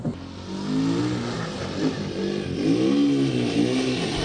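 1986 Honda ATC200X three-wheeler's single-cylinder four-stroke engine revving up and down as it is ridden, starting about a second in.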